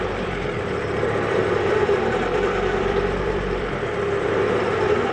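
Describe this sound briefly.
Ford Ranger engine running steadily at low revs under load, its deep note shifting a few times as the ute creeps forward through mud towing a heavy caravan while being winched. A steady mid-pitched whine runs over the engine throughout.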